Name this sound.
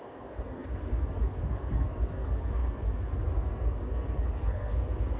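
diesel locomotive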